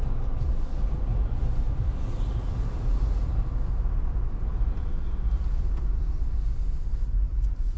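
Steady low rumble of a Jeep driving along a road, heard from inside the cabin: engine and tyre road noise.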